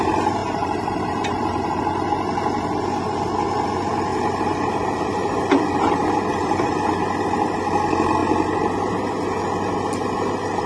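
Diesel engines of a JCB 3DX backhoe loader and a tractor running steadily while the backhoe loads soil. There is a brief knock about five and a half seconds in.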